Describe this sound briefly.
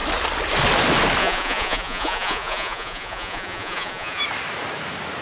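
A whale's blow as it surfaces.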